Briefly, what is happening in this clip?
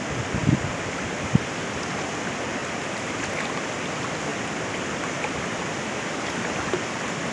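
Floodwater flowing fast, a steady rush of water noise.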